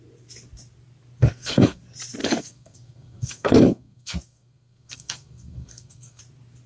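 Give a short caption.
Scattered short knocks and rustles of fingers handling a polymer clay dragon on a round lid while pressing scales into place, over a faint steady low hum.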